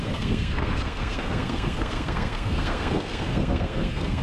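Wind buffeting the rider's camera microphone over the tyre noise of a mountain bike rolling fast down a dirt trail, with constant small clicks and rattles from the bike.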